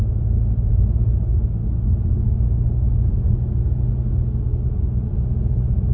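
Steady low road rumble inside a moving car's cabin: tyre and engine noise while driving on a motorway, with a constant low hum underneath.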